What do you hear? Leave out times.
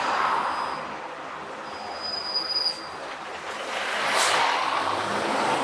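Road noise from a moving car.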